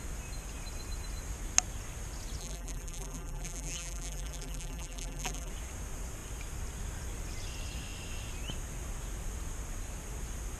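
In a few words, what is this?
outdoor ambience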